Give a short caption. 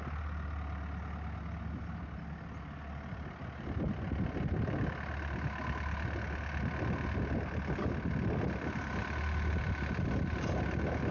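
Takeuchi TB180FR compact excavator's diesel engine running steadily, with irregular scraping and knocking as the bucket works a gravel pile.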